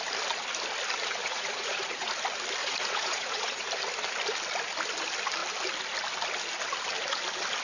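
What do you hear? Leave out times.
Steady rush of running water, like a flowing stream, even throughout with no low rumble.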